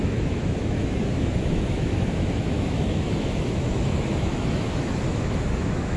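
Steady outdoor wind and surf noise: an even rush with a deep rumble of wind buffeting the microphone.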